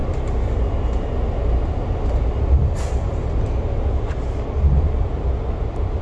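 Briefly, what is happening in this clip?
Alexander Dennis Enviro500 double-deck bus heard from inside while under way.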